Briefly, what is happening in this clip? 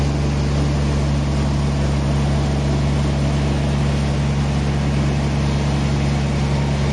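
Large band sawmill running steadily with a low hum, its blade cutting lengthwise through a very large log.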